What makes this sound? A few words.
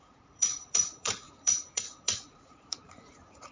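hammer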